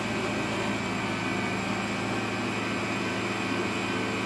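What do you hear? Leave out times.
Electric stand mixer with a meat-grinder attachment running steadily while mincing meat through the grinder plate.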